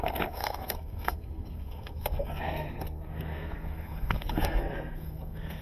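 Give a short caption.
Handling noise from a fiber splice closure: irregular plastic clicks and knocks, with cables rubbing and scraping, as drop cables are worked through the closure's end cap. A steady low rumble runs underneath.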